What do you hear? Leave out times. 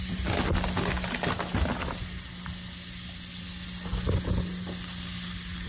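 Round slices of deli meat sizzling on a hot electric contact grill: a steady sizzle with scattered sharp crackles.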